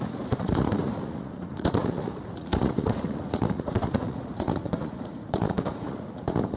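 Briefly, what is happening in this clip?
Professional aerial fireworks display: shell bursts banging one after another in a dense, almost unbroken run.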